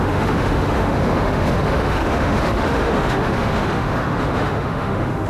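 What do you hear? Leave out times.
Honda automatic scooter being ridden through city traffic.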